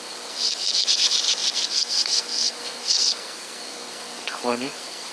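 Insects buzzing in quick, even pulses for about two seconds and again briefly a little later, over a steady high-pitched insect drone. A short, low pitched call sounds once, near the end.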